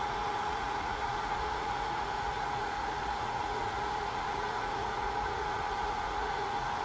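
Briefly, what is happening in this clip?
Automatic BGA rework station (IC mounting machine) running its heating cycle: a steady rush of air from its hot-air heaters and fans, with a constant hum tone in it, while it steps through its set temperatures to melt the solder under a motherboard IC.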